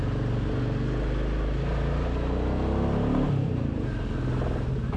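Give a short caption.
Royal Enfield Classic 350's single-cylinder engine running as the motorcycle is ridden.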